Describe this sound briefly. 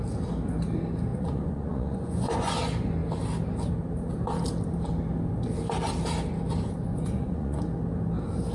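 Kitchen handling while raw beef is prepared.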